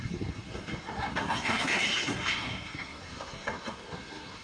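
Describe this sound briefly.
Loose-coupled goods wagons behind a GWR Large Prairie tank engine clanking and squealing as the train moves slowly along the track, with a steady hiss of steam.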